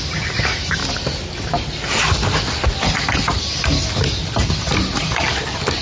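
A dog's claws tapping and scrabbling irregularly on loose wooden deck boards as it bows and shuffles about, the clicks coming thickest in the second half.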